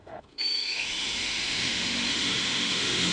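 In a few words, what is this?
drill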